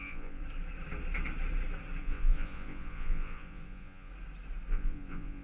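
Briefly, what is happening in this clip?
Tow truck engine running steadily as the truck manoeuvres, with a few short high squeals and scattered knocks and clanks.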